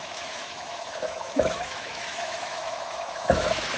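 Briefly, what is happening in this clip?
River water running and trickling, with a few short, sharp knocks scattered through it.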